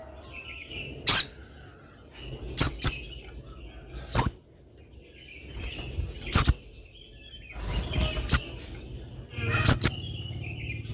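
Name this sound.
spiderhunter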